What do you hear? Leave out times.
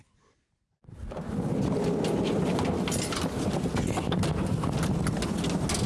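Dogs stirring in the van's transport crates.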